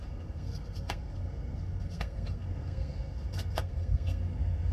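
Knife carving into a wooden stick: about five short, sharp cuts, roughly one a second, over a steady low rumble that grows louder near the end.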